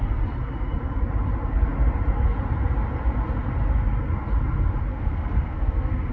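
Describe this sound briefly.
Distant street traffic: a steady low rumble of many cars, vans and buses with no single vehicle standing out.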